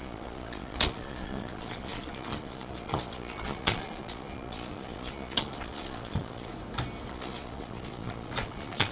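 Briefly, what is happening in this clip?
Bowman baseball cards being flipped through one at a time in a gloved hand, each card giving a sharp click, about a dozen at irregular intervals, over a steady low hum.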